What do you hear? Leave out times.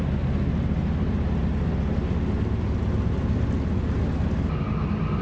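Boat engine running steadily under way, with water and wind noise.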